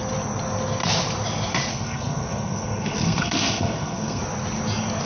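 Scattered sharp knocks of rattan weapons striking shields and armour in armoured combat, three clearer strikes spaced irregularly among fainter ones.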